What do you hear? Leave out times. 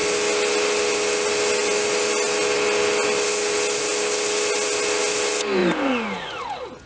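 Karcher K1700 Cube electric pressure washer running, its motor and pump humming steadily under the loud hiss of the high-pressure spray rinsing foam off a truck's tailgate.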